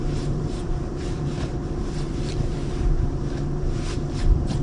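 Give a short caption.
Steady low electric hum of a bass boat's bow-mounted trolling motor holding the boat along the bank, with faint scattered ticks of reels and feet on the deck.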